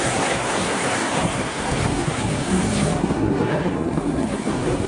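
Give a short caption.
Lake Superior waves breaking and washing over the bare rock shoreline in a steady surf, with wind buffeting the microphone.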